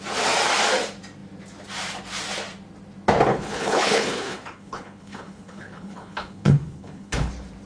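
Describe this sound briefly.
Irregular knocks, thuds and scrapes of heavy UPS battery modules being handled on a high shelf while someone climbs up onto a tumble dryer to reach them.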